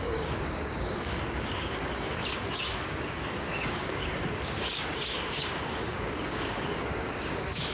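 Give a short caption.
Birds: a low repeated cooing and many quick high chirps from small birds, over a steady background hiss.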